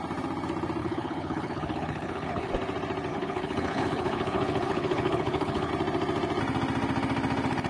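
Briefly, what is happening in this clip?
VST Shakti 130 DI power tiller's single-cylinder diesel engine running under load as it tills, a rapid, steady chugging whose note shifts slightly now and then.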